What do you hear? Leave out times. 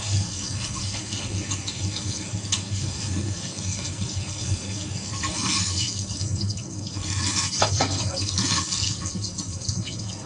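Pork cheek frying in a covered wok, giving a steady sizzling hiss.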